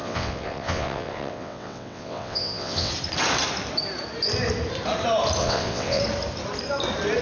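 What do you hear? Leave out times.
Basketball bouncing on a hardwood gym floor during play, with players and spectators calling out, echoing in the hall.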